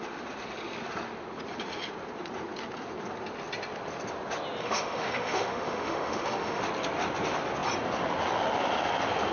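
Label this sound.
tram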